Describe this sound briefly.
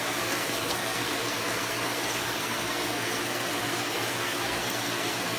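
Aquarium water pump and filter running: a steady watery hiss with a constant low hum.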